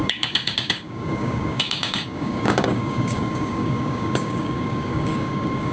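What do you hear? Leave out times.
Metal parts of an old air compressor clinking and tapping as they are handled during disassembly.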